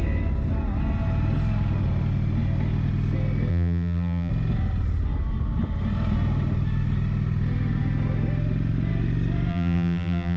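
Large touring motorcycle's engine running under way on the open road, a steady low drone whose note breaks up briefly about halfway through and then settles again.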